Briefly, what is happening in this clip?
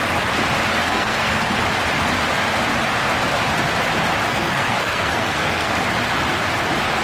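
Several model trains running on the layout's tracks at once: a steady, even hiss of wheels rolling on the rails.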